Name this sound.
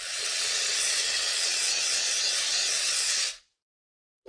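spray can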